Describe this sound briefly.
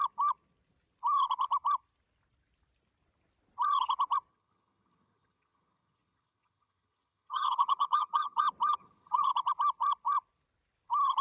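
Zebra dove calling.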